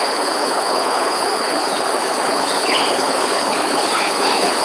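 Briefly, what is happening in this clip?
Insects droning steadily in two even high-pitched bands, unbroken, over a soft hiss of background noise.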